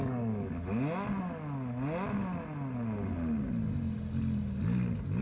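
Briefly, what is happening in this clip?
A supercar engine revved again and again in quick blips, each rising and falling, with crackles between them.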